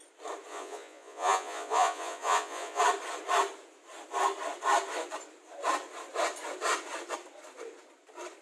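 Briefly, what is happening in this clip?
Plywood being worked by hand.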